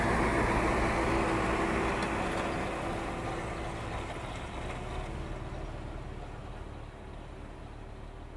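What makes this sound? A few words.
tractor engine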